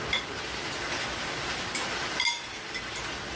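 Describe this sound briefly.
Sliced pork belly sizzling in a frying pan on a portable gas stove, a steady hiss of spitting fat, with a few clinks of tongs and cutlery on plates.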